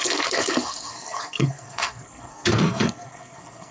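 Fresh milk pouring from a carton into a stainless steel pot of rice, splashing for about a second before the pour stops. A few short knocks follow, the loudest a thump about three seconds in.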